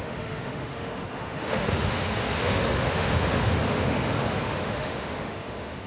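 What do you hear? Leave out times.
Ocean waves on a beach: a steady wash of surf.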